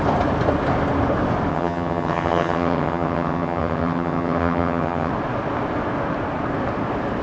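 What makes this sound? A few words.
escalator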